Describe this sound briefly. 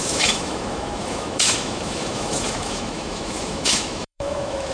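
A steel shovel scooping sand from a heap to load it into steel tipping skip wagons.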